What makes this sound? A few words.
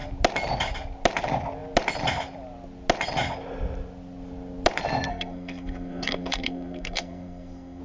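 pistol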